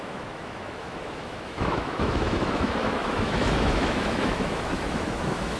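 Thunderstorm effect: a steady rush of storm noise, then a thunderclap about one and a half seconds in that rumbles on loudly for several seconds. Near the end an electric guitar starts a quick run of notes.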